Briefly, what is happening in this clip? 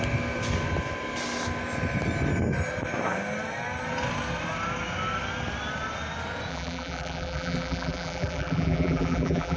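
Double-decker bus with a steady whirr of several fixed tones.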